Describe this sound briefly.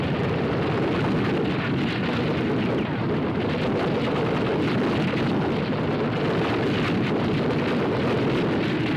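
Steady, loud roar of battle noise, the supporting fire on the town blurring into one continuous rush with no single shots standing out.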